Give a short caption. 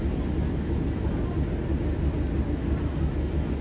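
Deep, steady rumble on board a moving boat, its engine running and the hull under way across the harbour.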